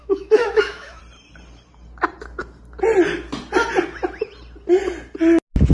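People laughing in short bursts of voiced laughter. It breaks off abruptly near the end, and a louder low rumble starts.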